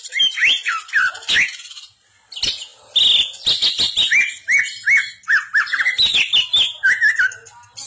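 Caged green leafbird (cucak ijo) singing a rapid run of short, quickly falling whistled notes mixed with sharp clicks. There is a brief pause about one and a half seconds in.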